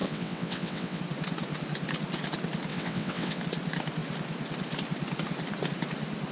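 Rain pattering on a tent's fabric, many irregular small taps of drops. Near the end, a loud rumbling burst of the camera being handled.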